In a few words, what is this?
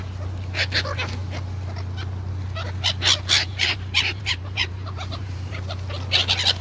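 gull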